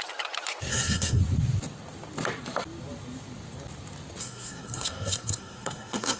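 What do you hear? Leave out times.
Kitchen knife chopping vegetables on a wooden cutting board: irregular sharp knocks.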